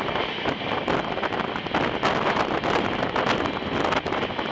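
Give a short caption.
Wind rushing over the microphone from a moving passenger train, with a steady run of sharp clicks and rattles from the wheels and coach.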